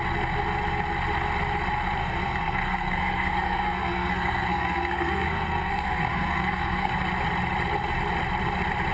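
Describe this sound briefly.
Race car engine heard from inside the cockpit, loud and steady.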